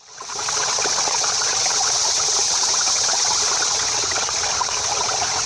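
Running water, like a small stream, with a fine bubbling crackle; it fades in over about the first second and then runs steadily.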